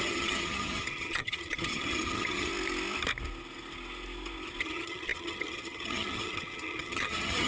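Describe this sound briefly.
Dirt bike engine running at moderate revs along a rough trail, its pitch rising and falling a little, with frequent sharp knocks and rattles from bumps.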